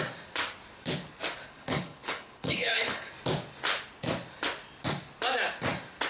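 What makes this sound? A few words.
footsteps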